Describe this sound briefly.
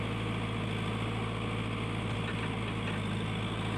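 JCB backhoe loader's diesel engine running steadily as the backhoe digs rock.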